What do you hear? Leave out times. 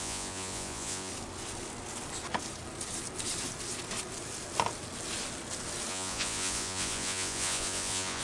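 Steady kitchen background hiss, with a few soft handling sounds and sharp taps as kimbap fillings are laid on seaweed and rice and rolled by gloved hands on a plastic cutting board.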